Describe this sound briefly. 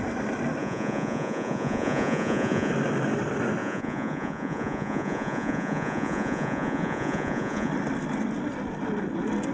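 Electric 1/10-scale RC crawler (MST CFX with an RC4WD 20T motor) driving off-road: a steady whirr of motor and gears mixed with tyre and terrain noise, changing abruptly several times.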